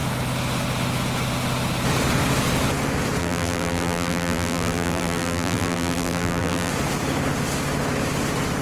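A motorboat's engine hums steadily under the rush of water and wind noise on the microphone.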